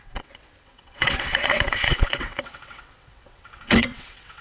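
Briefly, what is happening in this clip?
Airsoft rifle fired from the scope-camera position.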